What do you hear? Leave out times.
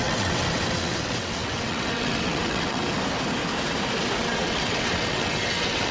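Freight cars of a Norfolk Southern mixed freight train rolling past: a steady rumble and clatter of steel wheels on the rails.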